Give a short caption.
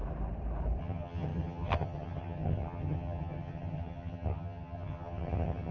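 A vehicle driving through deep floodwater: a steady rumble of engine and churning, splashing water.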